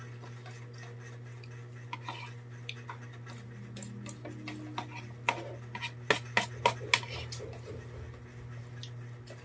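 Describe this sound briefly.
Metal spoons scraping and clinking against plastic plates as people eat.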